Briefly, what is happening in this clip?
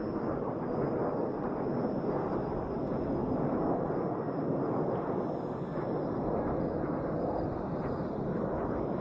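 Steady jet roar of Kawasaki T-4 jet trainers flying overhead, a continuous rushing noise that holds level without a break.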